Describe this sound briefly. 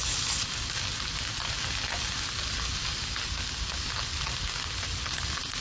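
Sesame-oiled pieces of fish searing in a hot stainless steel skillet.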